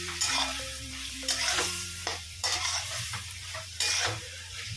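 A spatula scraping and stirring soya chunk masala in a pan, the freshly added water sizzling around it. The scrapes come every half second to a second.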